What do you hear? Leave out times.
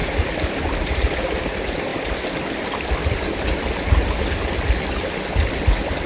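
A stream running steadily.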